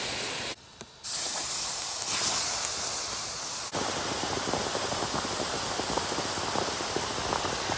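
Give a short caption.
A quick run of about nine sharp clicks or knocks.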